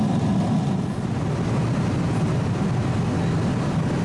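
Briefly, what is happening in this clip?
Economy cabin noise of a Boeing 777-200ER at cruise: a steady low rumble of airflow and engines that does not change.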